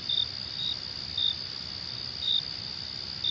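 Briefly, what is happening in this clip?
Crickets chirping.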